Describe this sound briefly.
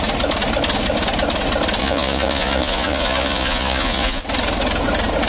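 Six-cylinder shunting-locomotive diesel engine running steadily with its exhaust manifold removed, each cylinder firing straight out of its open exhaust port in a rapid, even train of pulses. It is being run this way to check whether newly fitted experimental piston rings throw oil.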